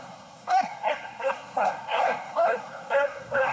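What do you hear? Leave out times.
A pack of hunting hounds baying on a trail. Single spaced bays come first.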